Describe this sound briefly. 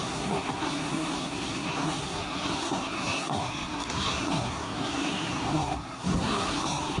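Car wash vacuum running: a steady rushing noise.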